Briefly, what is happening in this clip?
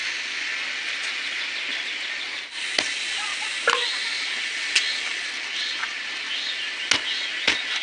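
Machete chopping raw chicken on a wooden log chopping block: sharp single chops at irregular intervals, some in quick clusters, about seventeen in all.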